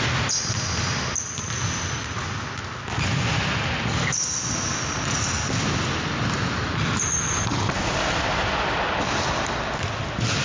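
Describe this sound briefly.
A basketball bouncing and thudding on a hardwood gym court again and again at an irregular pace, with a few short, high sneaker squeaks.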